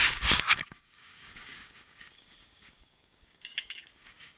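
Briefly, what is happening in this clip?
Close rustling and scraping of something brushing right against the camera microphone, full of sharp clicks. It comes in two bursts.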